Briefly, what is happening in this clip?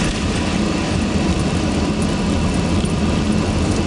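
Steady engine and tyre noise of a car driving, heard from inside the cabin as a low, even rumble.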